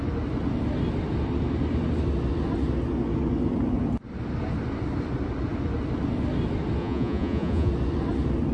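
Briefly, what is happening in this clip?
Running noise heard inside a moving passenger train.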